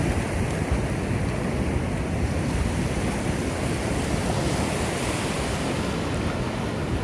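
Ocean surf washing onto the beach in a steady rush, with wind buffeting the microphone as a low rumble.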